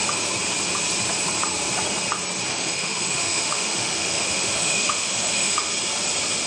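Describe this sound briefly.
Medical gauze cutting and folding machine running.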